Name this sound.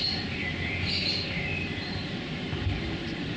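bird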